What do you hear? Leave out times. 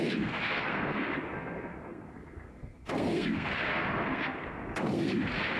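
Hunting rifle shots.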